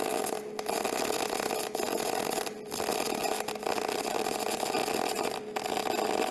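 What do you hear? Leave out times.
Gas metal arc (MIG) welding arc on raw steel tubing, fed with .035 wire, crackling steadily as a fillet weld is run, with three brief breaks.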